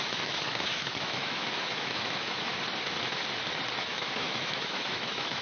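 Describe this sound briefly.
Steady rain falling: an even, dense patter of drops on wet ground.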